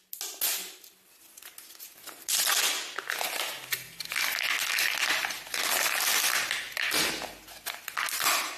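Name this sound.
candy wrapper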